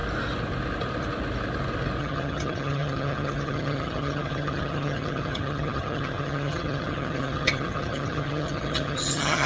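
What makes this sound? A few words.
hum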